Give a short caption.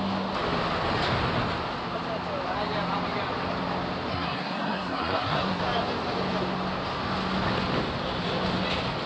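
Steady engine drone and road noise of a bus at highway speed, heard from inside its cab.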